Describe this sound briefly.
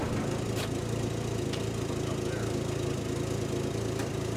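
An aircraft tug's engine running steadily as it slowly tows a wheeled shipping stand out of a steel shipping container, with a few sharp cracks and creaks from the stand and the container floor.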